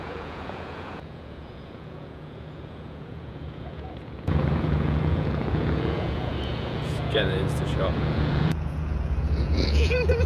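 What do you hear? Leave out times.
City street traffic.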